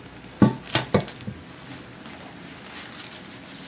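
Three sharp knocks about a second in, the first the loudest with a short ring: boxed band saw parts knocking as they are handled and set down, followed by faint rustling of packaging.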